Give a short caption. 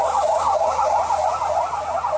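Fire truck siren yelping.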